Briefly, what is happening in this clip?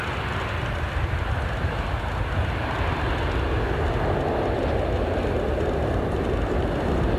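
Boeing 787-8 Dreamliner's twin turbofan engines on landing.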